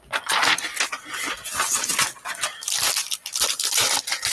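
Sheets of paper being shuffled and rustled in irregular bursts while notes are searched through.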